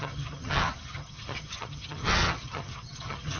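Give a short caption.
Young horse working around the trainer on a line.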